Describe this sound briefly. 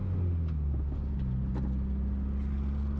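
Inside the cabin of a Honda Civic with a swapped H22 four-cylinder VTEC engine, on the move.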